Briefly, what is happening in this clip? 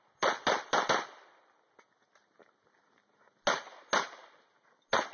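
Handgun shots fired rapidly, mostly in close pairs (double taps), about thirty in all.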